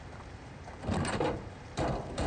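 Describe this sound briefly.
Ford pickup truck door opened and shut.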